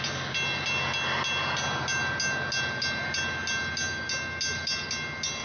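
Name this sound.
crossing bell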